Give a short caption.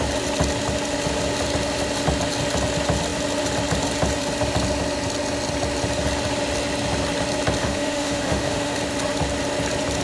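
Pool pump motor running with a steady hum while water rushes through a sand filter's multiport valve on backwash.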